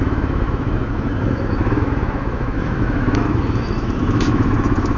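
Royal Enfield motorcycle engine running steadily under way, heard from the rider's seat, with wind and road noise mixed in.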